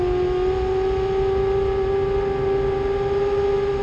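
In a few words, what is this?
drone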